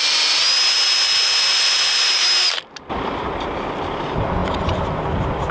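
Handheld electric drill running a bit into a plastic tripod head: a high motor whine that climbs slightly, holds steady for nearly three seconds, then stops suddenly. A steady rumbling background noise follows.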